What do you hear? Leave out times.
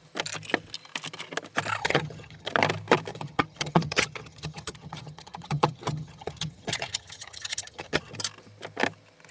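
Irregular metallic clinks, clicks and knocks of hand tools being handled and the wooden engine cover of a sailboat being opened.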